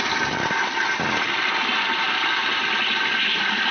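Water pouring from a fill pipe into a hydroponic reservoir tank, a steady rush and splash with a faint steady high tone underneath. The float switch has been lowered, so the reservoir is automatically topping up with raw water.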